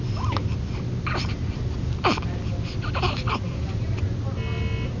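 Newborn baby making a few short squeaks and whimpers, one sliding down in pitch, over a steady low hum. A brief steady beep sounds near the end.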